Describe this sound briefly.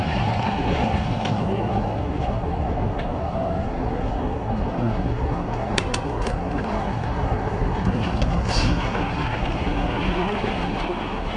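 Steady wind rush on the microphone and tyre noise from a bicycle rolling along a trail.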